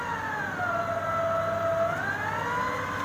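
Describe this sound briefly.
Rotary bored-pile drilling rig working: a steady engine hum under a whine that rises and falls in slow arcs several times, with a couple of sharp knocks along the way.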